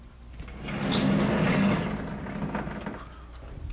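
Blackboard panel sliding along its track: a rolling, rubbing noise that swells about half a second in and fades out by about three seconds.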